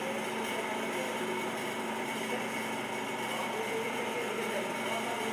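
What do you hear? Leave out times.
Centre lathe running with its electric motor, headstock gear train and step pulley turning: a steady machine whine with several fixed tones that does not change.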